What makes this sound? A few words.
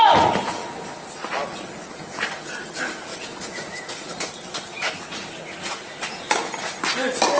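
tennis match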